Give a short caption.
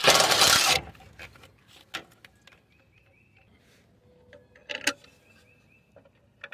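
Cordless power tool running in short bursts on the 13 mm bolt of the horn mounting bracket.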